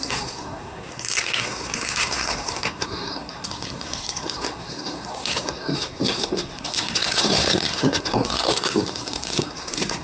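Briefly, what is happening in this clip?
A dried egg-white and paper-napkin face mask being peeled off the skin: faint, scattered crackling and tearing of the stiffened napkin, with a few slightly louder tears.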